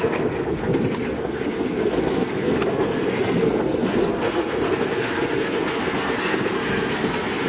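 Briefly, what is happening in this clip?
A car driving over a rough, wet dirt road: a steady rumble of tyres and engine, with scattered knocks and rattles from the bumpy surface.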